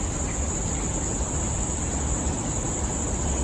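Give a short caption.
Steady insect chorus, a continuous high-pitched drone that never breaks, over low background rumble, with a few faint short chirps here and there.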